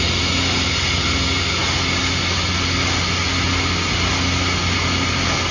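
1992 Mori Seiki MV-40M vertical machining center running, its spindle turning under light load: a steady whirring hum, with a faint higher tone that comes and goes.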